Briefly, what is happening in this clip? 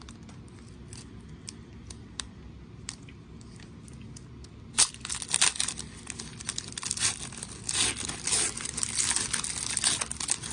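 Foil trading-card pack being torn open and crinkled by hand, in two spells of crackly rustling.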